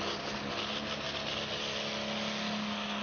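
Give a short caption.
Light pro pulling tractor's diesel engine under full throttle as the Case IH pulls the sled down the track.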